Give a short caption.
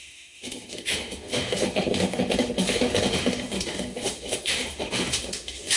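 Movie gunfight sound played through a Klipsch RP-450C center channel speaker alone: a dense run of gunshots and clinking metal.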